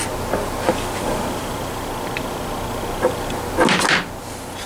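Two sharp knocks in quick succession a little before four seconds in, with a few faint ticks before them, over a faint steady hum.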